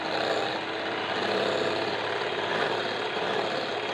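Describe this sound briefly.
Electric hand mixer running steadily, its beaters whipping cream in a glass bowl to stiff peaks.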